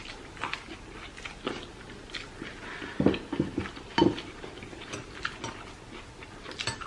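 Close-up eating sounds of rice noodles with clams: chewing, noodle slurping and small clicks of a spoon and chopsticks against bowls, with a couple of louder mouth sounds about three and four seconds in.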